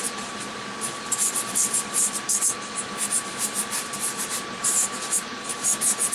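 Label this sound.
pastel on paper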